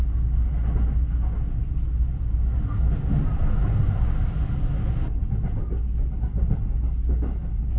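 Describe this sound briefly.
Train running, heard from inside the passenger carriage: a steady low noise of the wheels on the rails.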